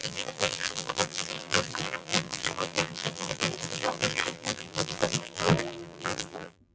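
Hands kneading and squeezing slime in a glass bowl, making a dense run of wet clicks and pops that stops abruptly near the end.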